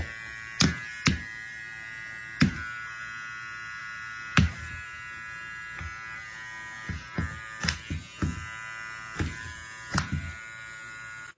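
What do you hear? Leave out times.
A small electric gadget lying on the floor buzzing steadily, like an electric trimmer running.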